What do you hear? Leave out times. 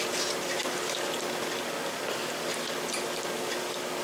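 Wooden spoon stirring cream into a simmering broth sauce in a stainless steel skillet: soft scrapes and scattered light clicks of the spoon against the pan.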